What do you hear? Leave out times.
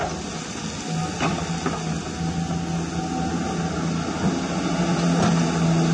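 Radio-controlled scale model CAT 336 hydraulic excavator working: its electric pump runs with a steady drone that swells and eases as the arm digs and lifts. A few scrapes and knocks of the bucket in dirt and stones.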